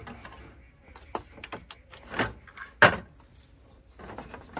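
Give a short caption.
Irregular clicks, knocks and rustling of objects being handled and set down, some strokes sharp and close.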